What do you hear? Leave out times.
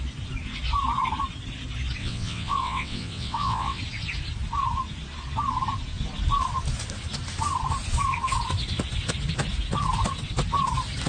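A bird clucking.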